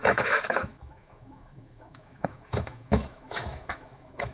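Soft, creamy butter slime being pulled out of its plastic tub and stretched and folded by hand: irregular sticky clicks and squishes, thickest in the first second, then scattered single snaps.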